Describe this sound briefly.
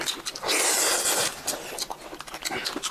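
Close-up eating sounds: scattered small clicks and crunches of food being handled and bitten.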